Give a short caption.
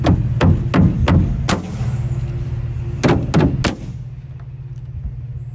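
Pontiac G8 factory rear spoiler being tapped from underneath to knock it loose from the clips on the trunk lid: repeated sharp taps in irregular runs with short pauses between them.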